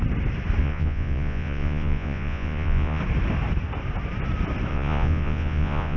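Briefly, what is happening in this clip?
Wind buffeting the microphone of a camera on a windsurf rig under way, a steady heavy rumble mixed with the rush of water under the board.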